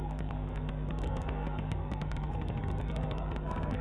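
A steady low hum with frequent, irregular crackling clicks over it.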